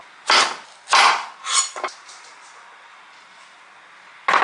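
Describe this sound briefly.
Kitchen knife chopping a carrot into rounds on a wooden cutting board.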